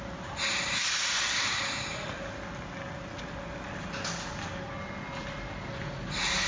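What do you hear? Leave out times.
Hakone Tozan Railway electric car 1002 standing at the platform with a steady humming tone, broken by two bursts of compressed-air hiss.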